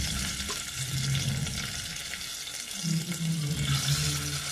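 Chicken pieces sizzling as they deep-fry in hot oil in a wok, the sizzle growing louder about three and a half seconds in as another piece is lowered in with metal tongs.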